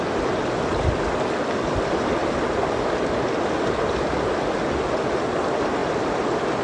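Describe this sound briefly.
Shallow river running over and between rocks in riffles, a steady rushing of water.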